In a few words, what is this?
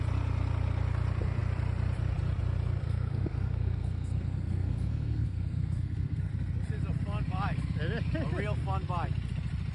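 motorcycle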